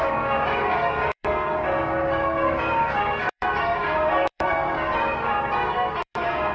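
Church bells rung in changes: several bells sounding over one another in a steady peal. The sound drops out completely for a split second four times.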